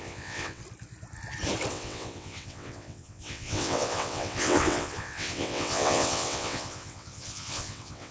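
A crowd of farmed fish thrashing and splashing at the pond surface in repeated surges, loudest around the middle, over a low rumble of wind on the microphone.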